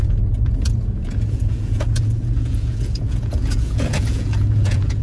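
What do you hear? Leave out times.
Cabin noise of a Toyota 4Runner on the move: a steady low rumble of engine and road, with light clicks and rattles over it.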